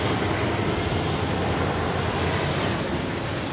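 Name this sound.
ambient noise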